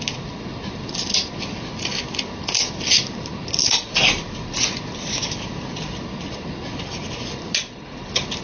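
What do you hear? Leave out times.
Scissors cutting slowly through a small, brittle blue plastic cup, in short irregular snips and crunches.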